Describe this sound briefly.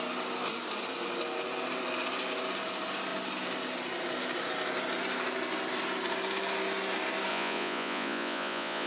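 Honda racing engine running at a steady, fast warm-up idle.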